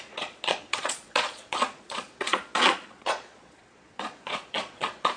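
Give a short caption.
Metal fork scraping and clicking against the inside of an aluminium foil takeaway tray in quick, irregular strokes with a few short pauses, as the last grains of rice are scraped out.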